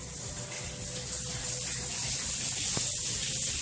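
A steady rushing hiss like running water, growing louder a little over a second in.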